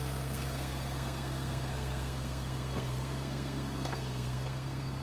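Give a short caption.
Bobcat E32 mini excavator's diesel engine running steadily while the machine is operated.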